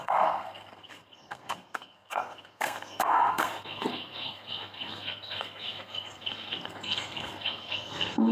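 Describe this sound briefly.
Farmyard sounds.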